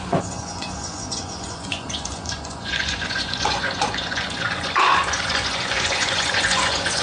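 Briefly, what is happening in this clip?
Eggs and garlic frying in oil in an aluminium wok.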